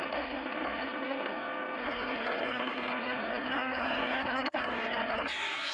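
Car engine running steadily, its pitch slowly rising, with a momentary break about four and a half seconds in. Near the end comes a clearer engine rev that sweeps up and falls back, then climbs again.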